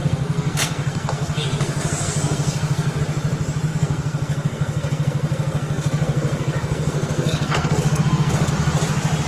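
Yamaha Mio J scooter's single-cylinder four-stroke engine running steadily at idle with an even, rapid pulse.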